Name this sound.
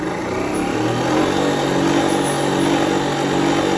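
coffee machine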